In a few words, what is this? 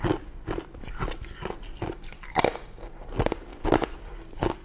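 ice eating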